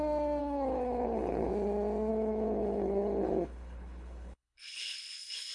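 An angry domestic cat's long, drawn-out yowl that drops lower about one and a half seconds in and breaks off after about three and a half seconds, over a low hum. After a short gap, a cat's hiss starts near the end.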